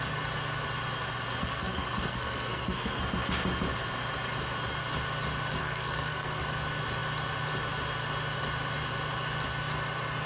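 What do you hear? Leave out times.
Stand mixer motor running steadily, beating buttercream while softened butter is added in portions.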